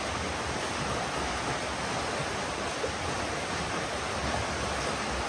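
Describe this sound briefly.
Several swimmers splashing hard through a pool as they swim butterfly, a steady rush of churning water.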